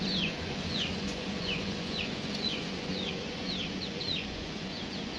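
Young chicks peeping: a steady run of short, high calls, each falling in pitch, two or three a second, over a low steady hum.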